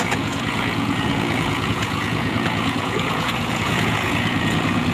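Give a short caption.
Wind buffeting the microphone and water sloshing around an open bass boat, over a faint steady low hum.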